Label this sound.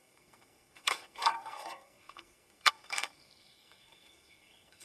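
mess kit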